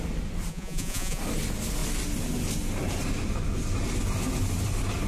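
Steady low hum and rumble inside a 1998 KMZ elevator car with its doors closed, as the car travels between floors.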